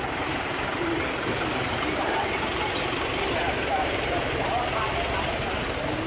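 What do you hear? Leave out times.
A pickup truck's engine running with a steady low hum as the truck creeps slowly past close by, with faint voices of people in the background.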